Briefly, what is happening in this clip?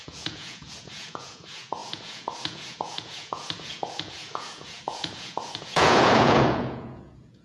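A blue latex balloon being blown up with a hand pump.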